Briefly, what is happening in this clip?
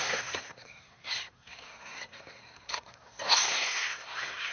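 Traxxas Rustler electric RC truck driving and spinning on a dirt and grass yard: its motor whining and tyres scrabbling in short bursts.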